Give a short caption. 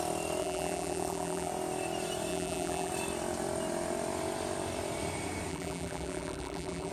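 Street traffic: cars and motorbikes running by on a city road.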